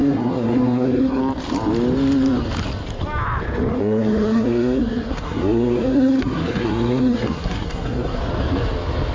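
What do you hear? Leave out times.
Sherco enduro motorcycle engine revving up and down in repeated rising and falling sweeps as the rider works the throttle through the gears on a dirt track.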